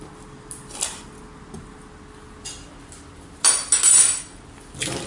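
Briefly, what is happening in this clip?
Chef's knife chopping fresh mint on a wooden cutting board: a long run of quick knife strikes on the board.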